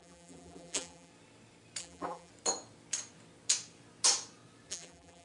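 Poker chips clacking against a stack as they are handled: about eight sharp clicks, irregularly spaced, starting about half a second in.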